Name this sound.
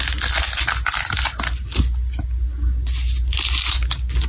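card pack wrapper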